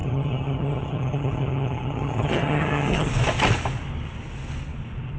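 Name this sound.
car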